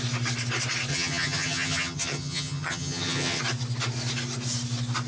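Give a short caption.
Craft stick stirring thick acrylic paint in a small plastic cup: quick, rhythmic scraping, with sharp clicks as the stick hits the cup walls. A steady low hum runs underneath.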